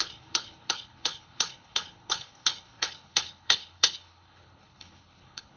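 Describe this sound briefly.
Hammer tapping on a flat metal plate to drive a new shaft seal into the aluminium housing of a Denso common-rail diesel fuel pump.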